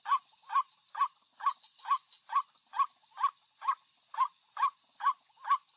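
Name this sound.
waterhen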